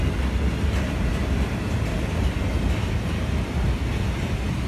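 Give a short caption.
A B class locomotive's EMD two-stroke diesel engine running as it passes close by.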